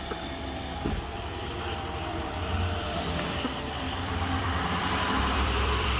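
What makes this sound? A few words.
truck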